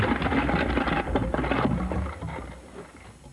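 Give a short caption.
A cloth sack rustling and flapping as a person padlocked inside it struggles to get free.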